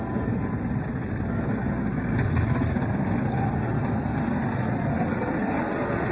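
Fiat Fullback pickup's engine running as the truck creeps forward with a Snoway plow blade pushing snow: a steady low rumble with a rushing noise, swelling slightly about two seconds in.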